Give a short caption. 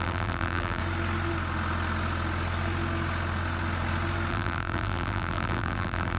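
Ford 4610 tractor's three-cylinder engine running steadily under load while pulling a disc harrow.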